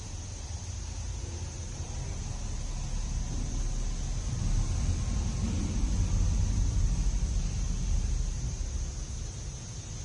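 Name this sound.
rumble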